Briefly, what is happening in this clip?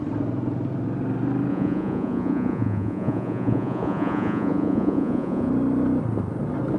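Bodaboda motorcycle engine running under way, heard from the pillion seat. The engine note climbs steadily as it gathers speed.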